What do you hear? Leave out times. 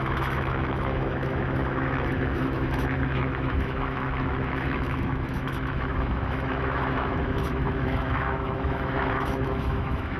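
C11 steam locomotive working hard up a grade.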